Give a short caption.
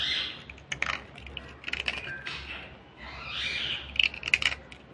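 A small blade scraping and shaving slate pencils, in several short spells of crisp, scratchy scraping with sharp clicks between them.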